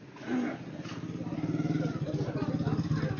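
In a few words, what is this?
engine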